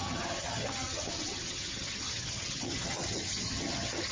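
Sliced onions sizzling in hot oil in an aluminium kadai while being stirred with a metal ladle, with a few clinks of the ladle against the pan in the second half.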